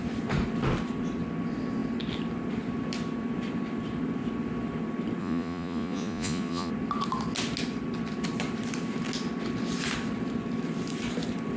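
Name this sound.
glucose testing kit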